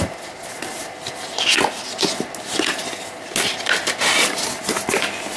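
Hands unfolding and handling a folded thin card leaflet: light paper rustling broken by a few sharp taps and clicks, the loudest about one and a half seconds in and again near the middle.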